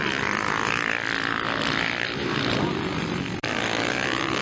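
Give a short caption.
Motocross dirt bike engines revving hard, the pitch rising and falling over and over as riders open and close the throttle through jumps and corners, sometimes several bikes at once.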